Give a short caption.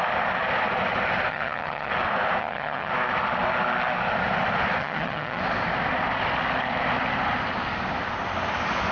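A large military helicopter's turbine engines and rotor run loud and steady at close range as it hovers low.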